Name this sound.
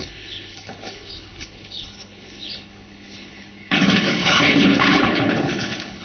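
briquette bag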